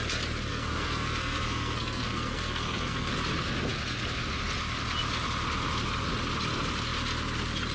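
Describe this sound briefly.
A farm tractor's engine running steadily as it pulls a McCormick-Deering grain binder, with the binder's cutter bar, reel and tying mechanism clattering as it cuts and bundles wheat.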